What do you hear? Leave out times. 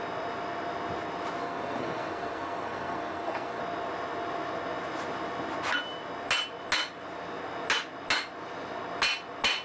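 Hammer blows on the steel head of an axe, driving it back onto its dried-out wooden handle.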